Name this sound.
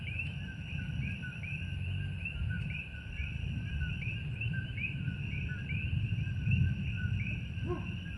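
frogs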